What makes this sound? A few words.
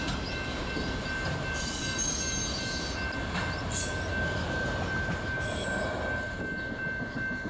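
freight train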